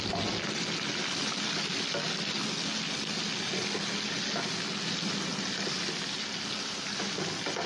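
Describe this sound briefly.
Sliced onions frying in hot oil with whole spices in a non-stick kadai, a steady sizzle.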